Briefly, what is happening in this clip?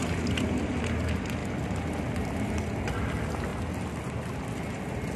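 Egg and onion frying in a small pan, a steady sizzle that slowly grows quieter.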